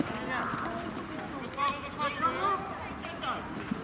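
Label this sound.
voices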